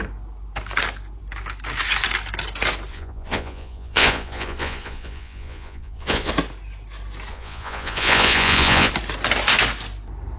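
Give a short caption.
Paper inserts and the iPad's protective plastic film being handled and peeled off.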